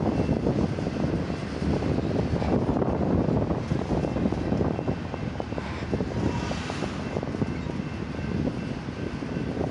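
Double-stack intermodal freight train's well cars rolling past: a steady rumble with a dense clatter of steel wheels on the rails, easing a little in the middle.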